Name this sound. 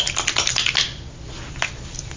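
clicks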